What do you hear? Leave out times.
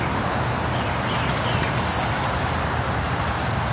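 Outdoor ambience with a steady high insect drone and faint scattered chirps.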